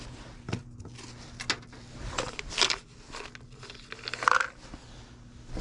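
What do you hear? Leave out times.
Scattered clicks, knocks and rustles of hands and tools handling equipment.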